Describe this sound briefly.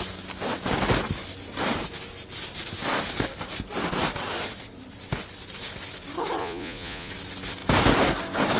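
Snow crunching under feet in irregular, crackly steps as the puppies scramble through deep snow and someone walks after them.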